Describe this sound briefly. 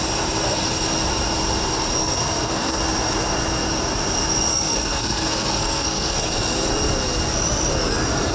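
Steady jet whine from the parked Air Force One, a Boeing 747 (VC-25A), several high tones held level over a constant rush.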